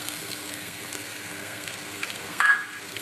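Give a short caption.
Chopped onions sizzling in hot oil in an aluminium pot while a wooden spoon stirs them.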